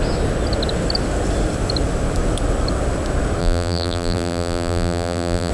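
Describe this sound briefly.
Oriental greenfinch giving its short, high call notes again and again, singly and in small groups. Under them is a steady low rumble of wind noise.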